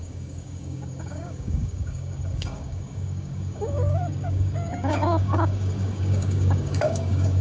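Hens clucking close by, with short wavering calls starting about four seconds in, over a steady low hum.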